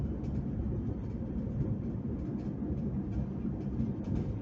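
Steady low rumble of a car's engine and tyres heard from inside the cabin while driving slowly on a road.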